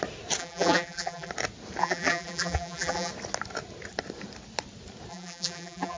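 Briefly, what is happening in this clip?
A dog chewing and biting a football.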